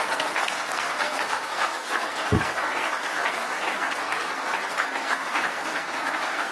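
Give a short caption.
Audience applauding steadily, many people clapping at once.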